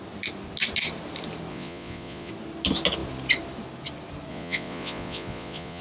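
Plastic fastener tape (3M Dual Lock) handled in the fingers, giving a few short crinkling, crackling bursts around half a second, one second and three seconds in.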